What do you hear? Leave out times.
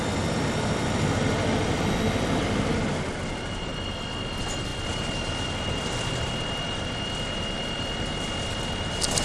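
Gillig Phantom transit bus with a Detroit Diesel Series 50 turbodiesel and three-speed Voith automatic, heard from on board as it accelerates.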